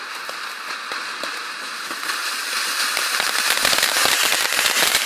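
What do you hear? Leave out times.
WECO Chico Chico ground fountain firework burning.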